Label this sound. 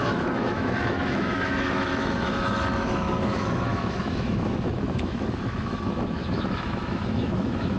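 model aircraft engine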